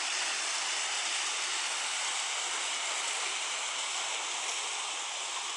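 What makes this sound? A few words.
stream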